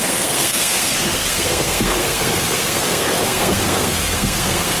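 Torrential rain mixed with pea-sized hail and strong wind, heard from inside a vehicle: a steady, dense hiss with no letup.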